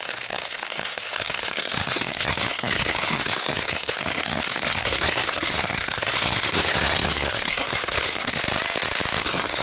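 Four ground fountain fireworks burning at once: a continuous hiss of spraying sparks packed with rapid crackling pops, which gets louder about one and a half seconds in.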